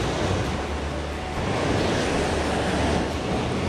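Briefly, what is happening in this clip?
Sea waves breaking and washing over shoreline rocks in surges, with wind buffeting the microphone as a low rumble.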